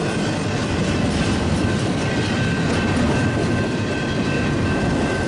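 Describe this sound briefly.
Freight train rolling past at speed, its wheels clattering over the rails with a steady high-pitched ring above the rumble.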